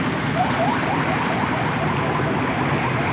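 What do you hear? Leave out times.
A vehicle ploughing through deep muddy floodwater: a steady rush of water churning and splashing against its side, with its engine running.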